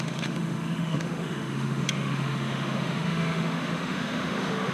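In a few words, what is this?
screwdriver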